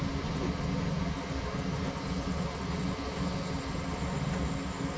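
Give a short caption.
Concrete mixer truck's diesel engine running steadily to drive the drum while wet concrete pours down its chute and is spread with a shovel.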